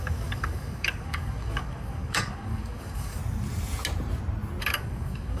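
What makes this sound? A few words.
camshaft turning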